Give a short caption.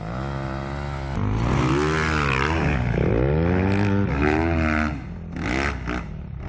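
Four-stroke motocross bike engines, among them a Yamaha YZF, revving hard, their pitch repeatedly climbing and falling as the throttle is worked on sand-hill climbs.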